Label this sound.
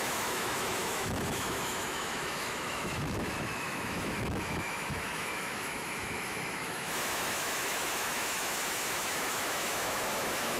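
aircraft engine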